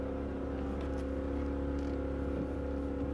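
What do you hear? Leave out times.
A river boat's motor running steadily under way, with a steady stack of engine tones.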